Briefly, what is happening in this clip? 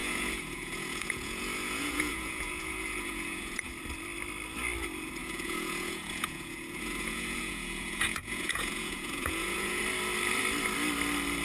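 Dirt bike engine running under load, its pitch rising and falling as the throttle opens and closes, with a scattering of sharp clicks and knocks over the rough trail.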